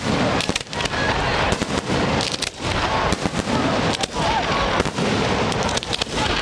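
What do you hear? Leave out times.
Batteria alla bolognese fireworks barrage: a dense, unbroken run of shell bursts and firecracker bangs in rapid succession.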